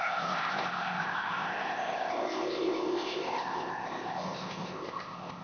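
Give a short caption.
Two drift cars sliding in tandem, their engines revving up and down over squealing tyres.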